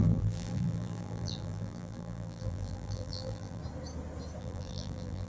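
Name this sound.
engine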